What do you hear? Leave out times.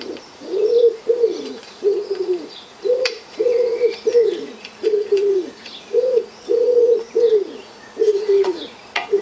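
A pigeon cooing.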